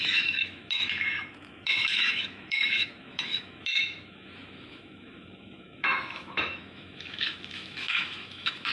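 A utensil scraping and clinking against a glass bowl in short bursts as a soft egg, mayonnaise and vegetable filling is added and stirred. There is a quiet pause of about two seconds midway.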